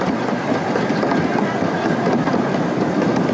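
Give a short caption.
Steady running noise of a passenger train rolling along the track, heard from inside an open-sided passenger car.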